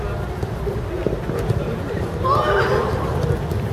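A few sharp thuds of a football being kicked under distant players' voices, with a loud, rising, high-pitched shout about two and a half seconds in.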